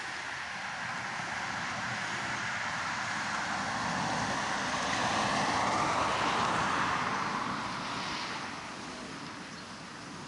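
A car passing by: a swell of engine and tyre noise that builds, is loudest about six seconds in, then fades with a falling pitch.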